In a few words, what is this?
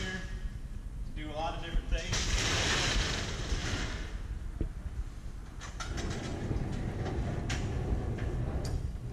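roll-up door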